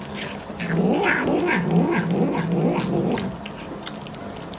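Domestic cat growling and yowling over its food in a run of wavering, rising-and-falling calls, with faint smacking higher up. The calls begin about a second in and drop away after about three and a half seconds.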